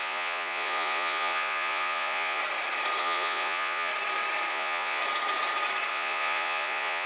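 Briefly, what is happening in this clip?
Metal shaper running and cutting into a salvaged conveyor drive roller: a steady mechanical running sound with a steady whine and scattered light clicks.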